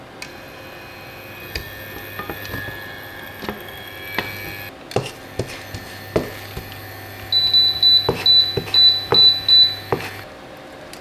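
Wooden spatula tapping and scraping against a nonstick frying pan as a thin egg omelette cooks, over a steady hum and a high whine. Near the end comes a rapid run of short high beeps, about three a second for two seconds.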